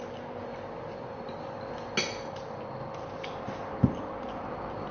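Small clicks and clinks of tableware and a bamboo skewer being handled while eating, with one sharper clink about one and a half seconds in and a dull knock about three and a half seconds in, over a steady faint hum.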